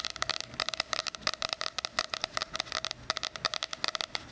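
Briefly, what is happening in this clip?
Fingers tapping and scratching rapidly on the hard cover of a spiral-bound planner, right up against a binaural microphone.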